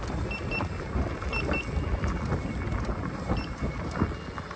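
Wind rumbling on the microphone over electric unicycle tyres rolling on a gravel and dirt path, with scattered sharp clicks from stones under the wheels.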